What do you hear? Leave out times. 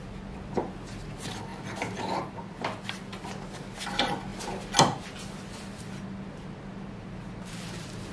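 Flat hand file rasping back and forth across a wooden handle scale clamped in a steel bench vise.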